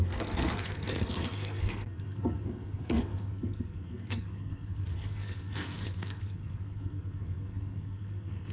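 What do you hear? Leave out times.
Plastic wrapping of frozen boiled udon crinkling and tearing as the bag and the individual portion packs are opened by hand.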